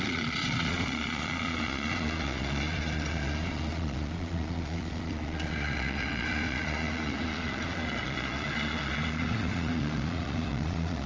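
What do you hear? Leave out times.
Bomag asphalt paver running steadily as it lays asphalt: a constant diesel hum with a higher whine that rises and falls in pitch.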